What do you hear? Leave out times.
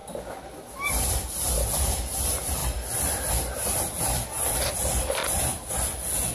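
Paint being brushed onto a wall.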